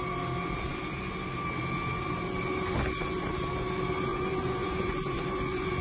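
Speedboat's outboard engines running at speed: a dense low rumble with a steady whine on top, mixed with rushing wind and water.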